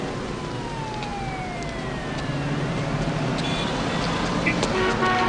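City street traffic noise with a distant siren wailing, its pitch slowly rising and then falling. Several steady tones enter near the end.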